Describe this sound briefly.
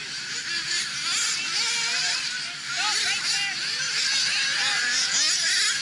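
Several nitro RC buggy engines running at high revs, their high-pitched whines rising and falling and overlapping as the cars race around the track.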